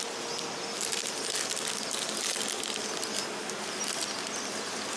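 Plastic zip-top bag crinkling in scattered bursts as crappie pieces are shaken in breading and seasoning mix, over a steady outdoor hiss.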